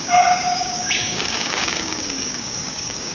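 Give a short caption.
Steady high-pitched insect chorus in tropical forest.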